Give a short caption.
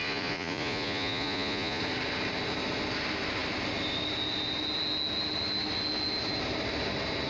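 CNC lathe with an automatic bar loader running: a steady machine hum carrying a high whine that swells a little.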